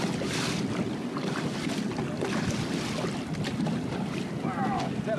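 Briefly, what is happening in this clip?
Shallow sea water lapping and splashing in small irregular bursts, with wind on the microphone.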